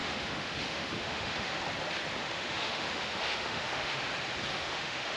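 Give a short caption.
Steady wash of surf on a beach, with wind buffeting the microphone.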